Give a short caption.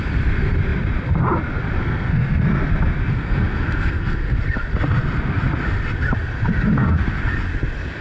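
Strong wind buffeting the microphone in a low, uneven rumble, over the wash of waves.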